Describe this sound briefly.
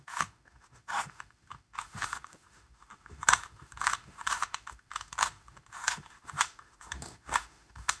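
Plastic 3x3 Rubik's Cube being turned quickly by hand.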